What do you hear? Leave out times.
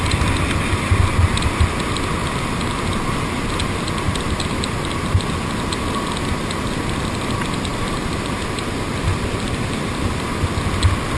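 A bicycle coasting fast down a wet paved road: wind rushing over the camera microphone and tyre hiss on the wet asphalt.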